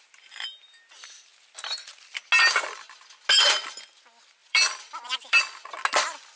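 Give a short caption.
Rusty scrap iron parts clanking as they are tossed and stacked onto a pile of metal.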